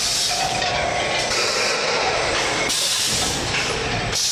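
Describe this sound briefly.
Egg-tray pulp moulding machine running.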